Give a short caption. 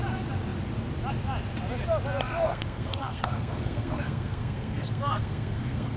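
Distant shouts and calls of soccer players on an open field, coming in short scattered bursts, over a steady low rumble.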